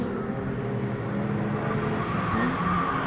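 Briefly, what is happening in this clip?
Cars driven hard past on a race circuit, one after another, with no gap between them. Each engine's pitch slides as it comes by and fades.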